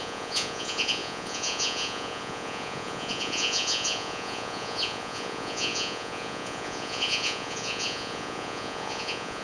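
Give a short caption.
Small songbirds chirping and twittering in short repeated clusters, from a garden video played through a computer's speakers.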